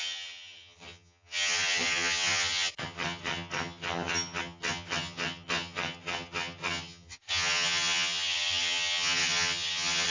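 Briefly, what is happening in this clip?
Corded electric hammer chiselling out a concrete door lintel to raise the opening. Steady hammering.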